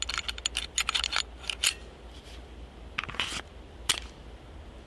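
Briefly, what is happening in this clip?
Glock 19X 9mm pistol being handled: the slide racked and other metal parts of the action clicking and clacking in a string of short, sharp clicks.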